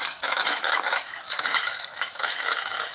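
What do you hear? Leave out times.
A child's bicycle with training wheels rolling over asphalt, making rapid clicking and rattling.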